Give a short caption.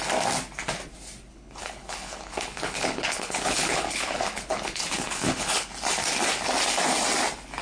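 Gift wrapping crinkling and rustling as it is unfolded and pulled open by hand, in irregular bursts of crackle.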